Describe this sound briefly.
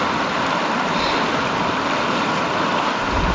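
Steady wash of a fast mountain creek running over rocks.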